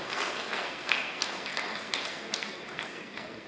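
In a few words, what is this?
clapping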